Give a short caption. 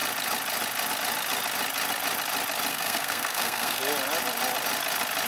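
BMW 318's four-cylinder engine idling steadily with its oil filler cap off while water from a hose pours into the filler, churning the oil into foam.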